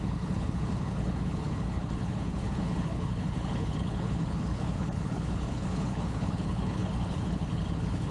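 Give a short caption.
Motorcycle engine idling steadily at an unchanging pitch.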